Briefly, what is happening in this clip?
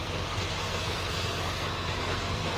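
A large engine of construction machinery running steadily at constant speed, a low even hum with road-traffic-like noise.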